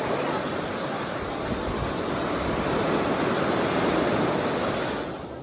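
Small waves breaking on a sand beach: a hiss of surf washing up the shore that swells and then dies away near the end.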